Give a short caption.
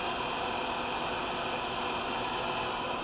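Cordless drill running steadily under load as a high-speed-steel twist bit cuts dry through a hardened spring-steel leaf spring, with no chipping or chatter.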